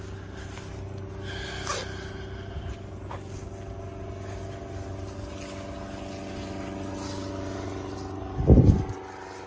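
A small engine running steadily at one speed, giving an even hum. About eight and a half seconds in there is a single loud, brief low thump, and the engine's tone shifts slightly after it.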